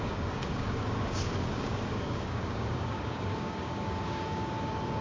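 Steady low rumble of a car driving, heard from inside the cabin. A single held tone comes in about halfway through.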